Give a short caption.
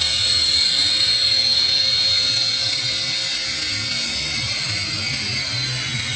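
Small coaxial-rotor toy RC helicopter's electric motors and rotors whirring with a steady high whine.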